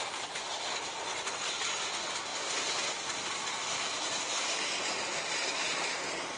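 Narrow-gauge railway wagons and a small diesel locomotive rolling past, steel wheels on the rails making a steady rushing noise with irregular clicks and clatter over the rail joints.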